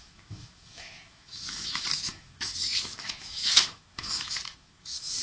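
Marker scribbling back and forth on notebook paper: a run of scratchy strokes, soft at first and louder and quicker from about one and a half seconds in.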